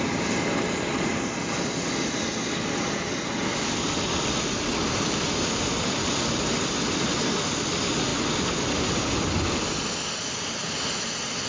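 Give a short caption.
Jet turbine running steadily on an aircraft parking apron: a high-pitched whine over rushing air.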